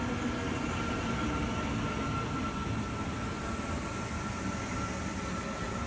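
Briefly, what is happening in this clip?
Double NS SGM Sprinter electric multiple unit rolling slowly into the station. The train noise carries a steady high whine and gradually fades as it passes.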